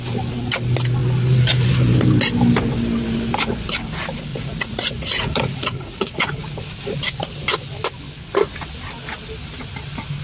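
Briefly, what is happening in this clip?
A metal spatula stirring bamboo shoots in a metal wok, scraping and knocking against the pan in irregular clicks.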